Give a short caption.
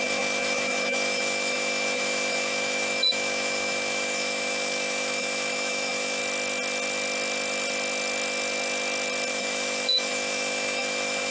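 Airthereal AH1000 ozone generator running: a steady hum from its air pump under a high-pitched whine from the ozone-making section.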